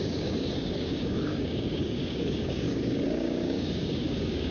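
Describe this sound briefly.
Yamaha Ténéré 700's parallel-twin engine running under constantly changing throttle, its pitch rising and falling, with wind noise over it.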